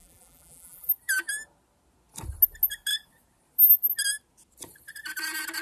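Worn refrigerator condenser fan motor spun by hand, its failing bearings squealing: a few short high-pitched squeaks, then from about five seconds in a steady squeal as the blade spins faster. This obnoxious squeal is the sign of worn-out fan motor bearings, the common cause of a screeching refrigerator.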